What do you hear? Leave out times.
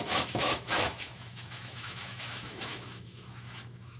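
Hand sanding of a harmonica mouthpiece slider's edges and corners on sandpaper.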